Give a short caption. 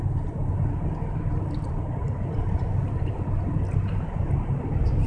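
Steady road and engine noise heard inside a moving car's cabin, a low hum throughout.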